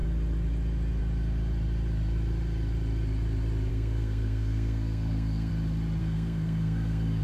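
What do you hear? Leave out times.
Honda CBR1100XX Super Blackbird's inline-four engine idling steadily through its stock silencer.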